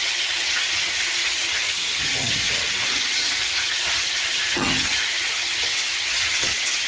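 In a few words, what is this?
frying food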